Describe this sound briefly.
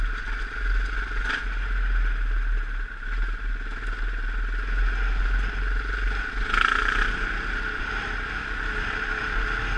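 KTM off-road motorcycle engine running steadily while riding a rough stony track, with a heavy low rumble and stones clattering and scraping under the tyres.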